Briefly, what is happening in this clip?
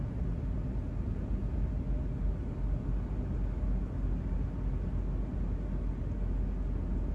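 Semi truck running with a steady low rumble.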